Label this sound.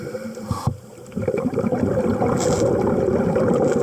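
diver bubbles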